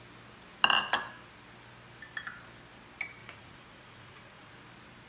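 Dishes and a steel measuring cup clinking on a kitchen counter: a loud clatter of a few quick ringing strikes a little over half a second in, then a few light clinks.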